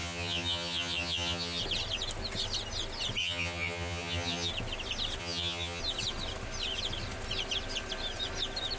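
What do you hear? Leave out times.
A brood of Polish chicken chicks peeping without pause, a dense chorus of short, high, falling cheeps. A steady low hum runs underneath.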